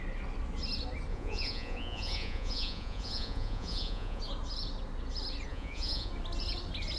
Maribor, Medvedova, Babica - sunday afternoon street ambience
sunday afternoon street ambience, recorded from the balcony of Babica house
27 May 2012, 16:05